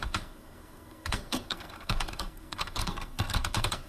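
Typing on a computer keyboard: a few keystrokes, a pause of about a second, then a quick run of keystrokes.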